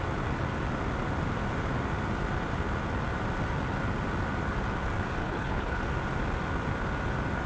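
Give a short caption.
Steady rush of wind over the microphone mixed with the Yamaha Tracer 700's parallel-twin engine held at constant high revs near top speed, about 180–185 km/h, with a faint steady engine whine under the wind.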